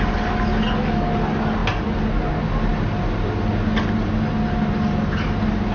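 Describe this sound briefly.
Manual pallet jack with a loaded wooden pallet being pulled along a station platform: its wheels rolling and rattling continuously, with scattered small clicks over a steady low hum.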